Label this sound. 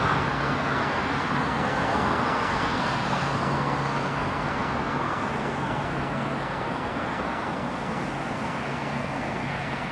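jet airliner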